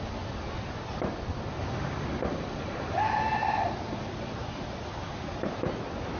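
Outdoor ambience of steady low background noise with a few sharp pops, two of them close together near the end. About two and a half seconds in there is a brief high, steady-pitched call lasting under a second.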